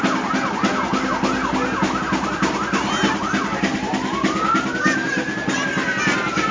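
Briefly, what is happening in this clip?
Emergency vehicle siren sounding in a rapid repeating yelp.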